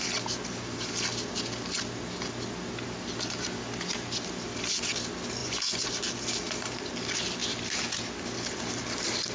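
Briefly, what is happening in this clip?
1993 Donruss baseball cards being flipped one at a time through a stack in the hands.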